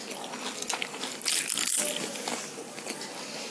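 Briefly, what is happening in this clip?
Close-miked eating: wet chewing with irregular sharp crunches as fried gobi 65 (cauliflower fritters) is bitten and chewed.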